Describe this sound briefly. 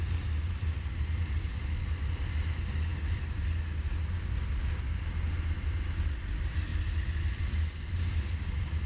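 2015 Ducati Multistrada's twin-cylinder engine running at road speed, with steady low wind rumble on the bike-mounted camera's microphone throughout.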